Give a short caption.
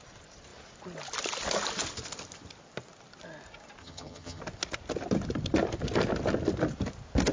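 A bass being fought to a plastic fishing kayak: a reel being cranked, with scattered knocks and clatter against the hull.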